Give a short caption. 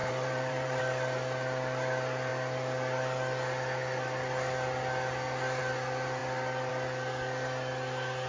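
Echo PB-9010T backpack leaf blower's two-stroke engine running at a steady speed, blowing soaked, matted leaves off the court.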